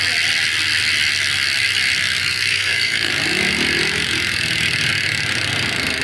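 Nautilus Clickr 148 mountain-bike rear hub freewheeling as the wheel spins against the hand-held freehub body. The pawls snap over the ratchet so fast that the clicks merge into a steady, high, buzzing 'wasp' sound, the sound the pawl upgrade is meant to give.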